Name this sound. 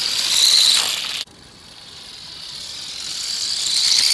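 RC car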